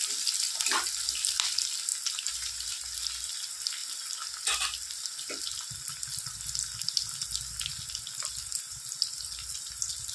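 Sliced onions sizzling and crackling in hot oil in a non-stick kadai, frying until they turn golden-brown. A few scrapes of a spatula against the pan sound in the first half.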